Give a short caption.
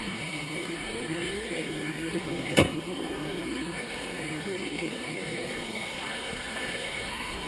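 iRobot Scooba 230 robot floor scrubber running, its small motors giving a steady hum with a few held tones.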